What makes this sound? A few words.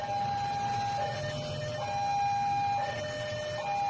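siren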